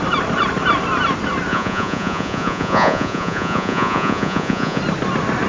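Gulls calling: many short, overlapping cries in quick succession, one a little louder about three seconds in, over steady low background noise.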